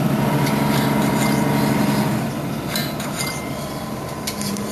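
Mercedes-Benz Citaro facelift city bus engine running steadily at a constant pitch, with light clinks and rattles. It drops slightly in level about halfway through.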